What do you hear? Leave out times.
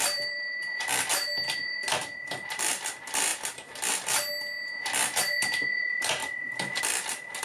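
Walther WSR160 pinwheel calculator, badged Muldivo Mentor, being hand-cranked in quick succession: a steady clatter of handle turns and carriage shifts. Its bell rings in three separate stretches. Each ring is the underflow signal from dividing by repeated subtraction, telling the operator to add one turn back and shift the carriage.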